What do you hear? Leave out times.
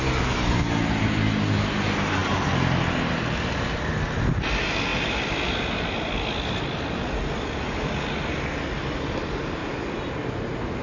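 Steady outdoor engine rumble and hiss.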